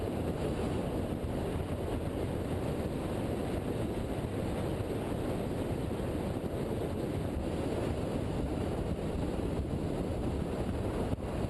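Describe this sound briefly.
2004 Mini Cooper S, a supercharged four-cylinder, driven hard on a race track: a steady rush of wind and road noise over the engine.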